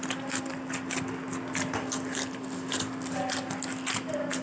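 Hands kneading wet whole-wheat atta dough in a metal bowl: irregular sticky squelches and clicks as the dough is pressed and pulled. A faint steady hum runs underneath.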